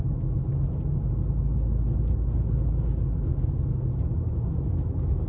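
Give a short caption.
Steady low rumble of a car in motion, heard from inside the cabin: engine and tyre noise on the road.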